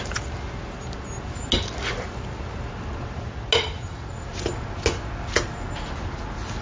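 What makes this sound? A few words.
dough mixing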